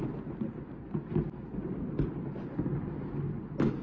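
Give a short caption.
Fireworks going off across the city: a series of sharp bangs.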